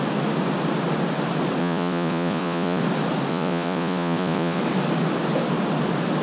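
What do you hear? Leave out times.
A steady, even hiss.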